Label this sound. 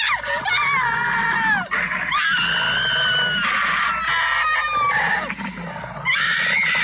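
scream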